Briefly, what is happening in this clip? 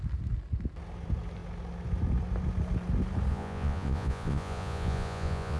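Land Rover SUV engines working up a gravel hill track at low speed, with a steady engine note.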